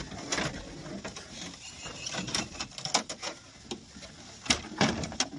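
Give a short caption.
Spanner clicking on bolts and the sheet-metal rear cover panel of a Komatsu PC210 excavator cab knocking and scraping as it is unbolted and taken off. Irregular clicks and knocks throughout.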